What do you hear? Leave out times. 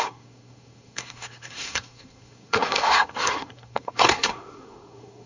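Computer disk drive taking a disk and spinning it: a few sharp clicks as the disk goes in.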